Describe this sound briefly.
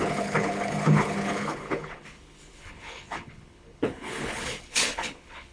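Luxor WM 1042 front-loading washing machine running a quick 30°C wash.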